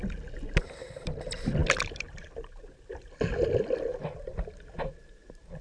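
Water churning and bubbling against an underwater camera in irregular surges, with a few sharp knocks on the camera body, one about half a second in and another about one and a half seconds in.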